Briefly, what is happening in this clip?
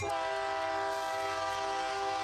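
Diesel locomotive horn sounding the grade-crossing signal, a chord of several notes: two long blasts, a short one.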